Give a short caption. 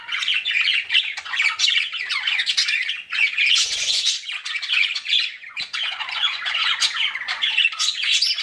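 Pet budgerigars chirping and squawking without pause, a dense run of quick, high chirps.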